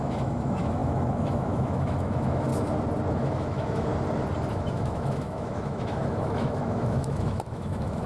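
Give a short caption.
Steady low rumble of a moving vehicle.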